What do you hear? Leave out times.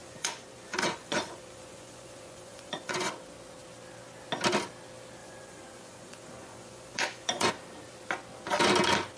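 Small wooden spoon scraping and knocking in a miniature aluminium wok and against a small ceramic dish as cooked vegetables are spooned out. It comes as scattered short clicks and scrapes.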